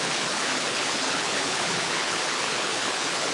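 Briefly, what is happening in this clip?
Small waterfall pouring into a rock pool.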